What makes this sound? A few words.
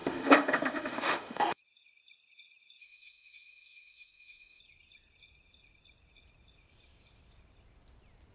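crickets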